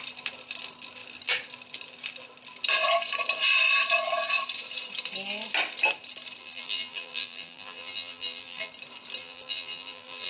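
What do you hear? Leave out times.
A utensil stirring and scraping around a pot of hot oil, with the oil crackling and sizzling in many small clicks.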